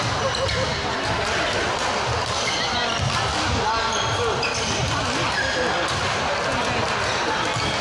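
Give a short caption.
Badminton hall during doubles play: scattered sharp racket-on-shuttlecock hits and footfalls from several courts, with players' calls and spectators' chatter, all echoing in a large indoor hall.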